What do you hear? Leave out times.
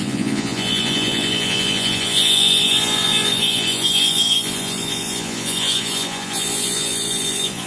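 Jammed street traffic: motorcycle and car engines running, with horns honking several times over it and people talking.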